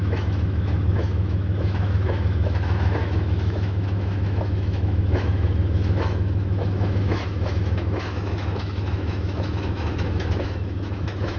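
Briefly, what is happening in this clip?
Work train of flat wagons loaded with track panels rolling slowly past, its wheels clicking over rail joints. A steady low diesel drone runs underneath.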